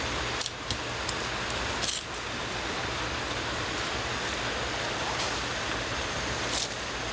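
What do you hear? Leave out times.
Hammer driving a metal tent peg.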